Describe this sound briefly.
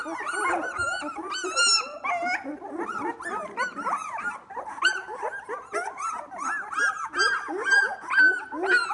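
A litter of two-week-old Australian Labradoodle puppies whining, squeaking and squealing nonstop, many short high calls overlapping.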